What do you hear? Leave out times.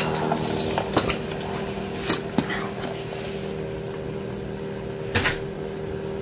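A few sharp metallic clinks of tools and parts being handled around a bare engine block.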